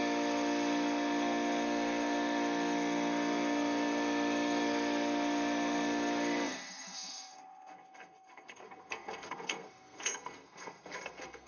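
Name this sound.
motor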